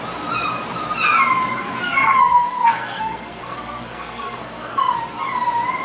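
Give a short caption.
XL pit bull puppies whining and whimpering.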